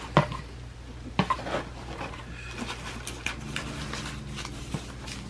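Hands rummaging through a cardboard shipping box, rustling the packing filler and wrapped items, with scattered light clicks and taps.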